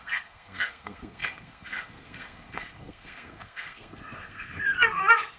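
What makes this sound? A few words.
dog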